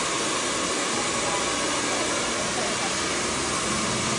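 Hair dryer running steadily: an even, unbroken rushing hiss.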